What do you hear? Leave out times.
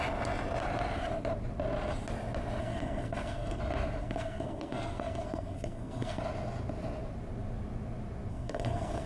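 Long fingernails scratching slowly over a printed cardboard mug box: a continuous dry scratching texture dotted with small clicks from the nail tips.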